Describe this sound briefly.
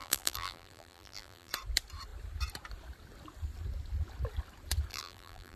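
Sharp, irregular clicks and crackles from a small split-wood cooking fire and a utensil working in a grill pan of asparagus, over a low wind rumble on the microphone.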